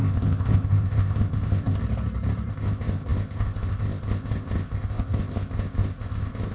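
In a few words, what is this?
car engine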